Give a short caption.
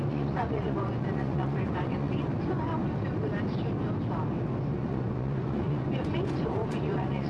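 Steady in-flight cabin drone of an Airbus A340-300, the low hum of its four engines and the airflow.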